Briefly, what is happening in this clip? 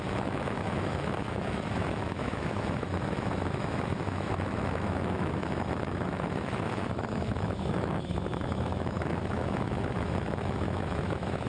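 Motors and propellers of a small radio-controlled FPV aircraft running steadily, picked up close by its onboard camera, with heavy wind noise rushing over the microphone.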